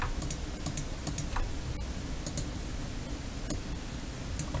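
Scattered clicks and taps from a computer mouse and keyboard, about a dozen at irregular intervals, over a faint low hum.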